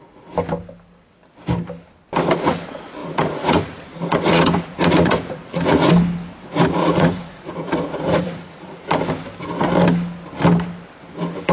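A steel hand tool scraping and shaving along the edge of a chainsaw-cut log notch, in short repeated strokes. A couple of light strokes come first, then a steady run of strokes, about two a second, from about two seconds in.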